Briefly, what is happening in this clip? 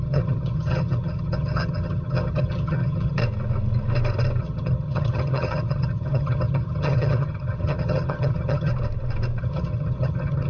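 ATV engine running steadily as the quad drives over rough landfill ground, a low, constant rumble. Scattered clicks and knocks of jolting and debris sound over it.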